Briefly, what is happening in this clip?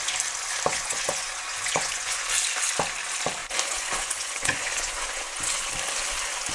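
Thinly sliced beef shallow-frying in hot oil in a nonstick wok.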